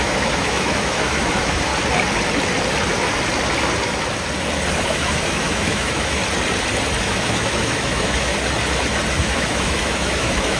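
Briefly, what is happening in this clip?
Shallow creek rushing over rocks in a riffle: a steady wash of running water.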